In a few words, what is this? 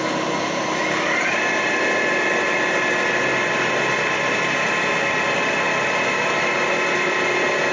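milling machine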